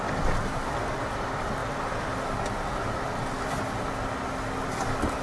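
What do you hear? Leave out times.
Jeep Wrangler crawling along a rough off-road trail, heard from inside the cabin: a steady engine and drivetrain rumble with tyre noise.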